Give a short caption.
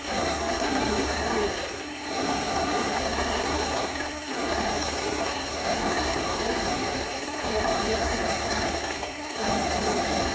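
Workshop machine tool running steadily.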